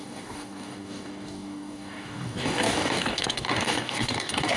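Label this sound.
winch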